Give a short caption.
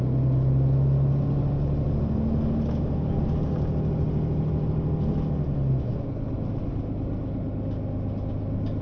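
Mercedes-Benz O 530 Citaro Facelift city bus's diesel engine running while the bus is driven.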